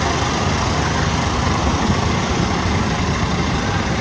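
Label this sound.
truck engine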